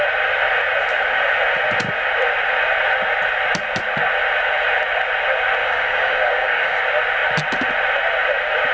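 Yaesu FT-857D HF transceiver receiving on 40 metres LSB, its speaker giving a steady band hiss with a few faint clicks. No switch-mode power-supply interference is indicated on this band.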